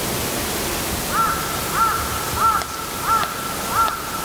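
An animal calling in a regular series, five short arched calls about two-thirds of a second apart starting one and a half seconds in, over a steady hiss.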